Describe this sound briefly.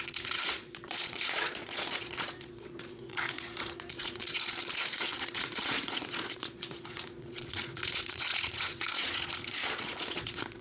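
Foil trading-card pack wrappers crinkling and tearing as packs are ripped open by hand, in repeated bursts with short pauses between them.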